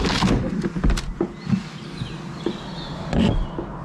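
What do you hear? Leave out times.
A uPVC door being opened and handled: a few sharp clunks and rattles of its handle and frame.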